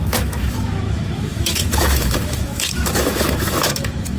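Broken phone parts, glass screens and plastic and metal frames, clattering against each other as a hand rummages through a cardboard box of them. There are sharp clacks about once a second, the loudest near the end.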